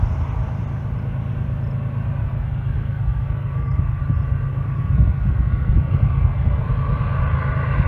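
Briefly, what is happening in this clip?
Diesel freight locomotive working hard up a grade in the distance.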